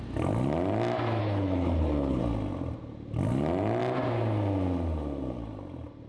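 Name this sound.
car exhaust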